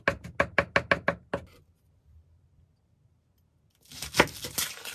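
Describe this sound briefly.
Chef's knife chopping onion and other vegetables on a wooden cutting board: a series of sharp knocks against the board.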